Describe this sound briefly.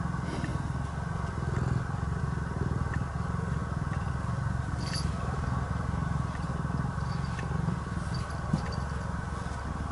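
Domestic cat purring steadily close up.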